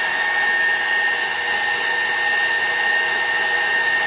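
KitchenAid stand mixer running steadily at speed 4, its motor giving a steady, noisy high whine as the dough hook works flour and liquid into bread dough.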